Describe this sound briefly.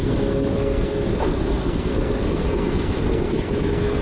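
Heavy wind rush on a hood-mounted camera at freeway speed. Under it.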